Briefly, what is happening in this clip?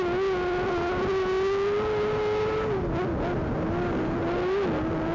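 Race car engine running hard around a speedway oval.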